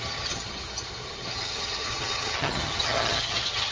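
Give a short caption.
Diesel engines of CAT 323 D2L and CAT 320 CL hydraulic excavators running steadily under load while their buckets tear down a concrete building. Concrete and rubble crumble and fall, with scattered knocks.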